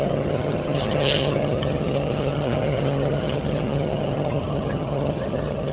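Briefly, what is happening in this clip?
Motorcycle engine running steadily at cruising speed.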